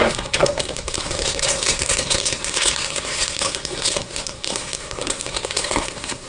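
Thin clear plastic bag crinkling and rustling as hands handle it, a run of small crackles that is strongest at the start and grows sparser and quieter.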